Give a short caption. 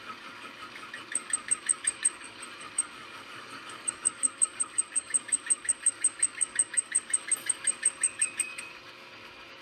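Metal lathe running.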